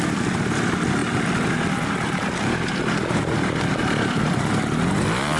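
Trials motorcycle engine running steadily, then revving up and down near the end as the bike is hopped up a rock ledge.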